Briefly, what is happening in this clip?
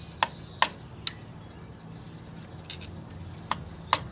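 Sharp metal taps and clicks from a flat-blade screwdriver worked against the keeper-plate tab between the lock nuts of a semi-truck axle hub, folding the tab down.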